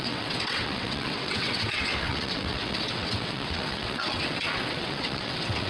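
Beagles moving about in a chain-link dog pen: scattered light scuffs and clicks, a few seconds apart, over a steady outdoor hiss.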